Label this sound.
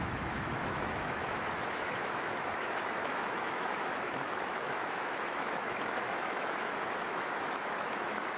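applause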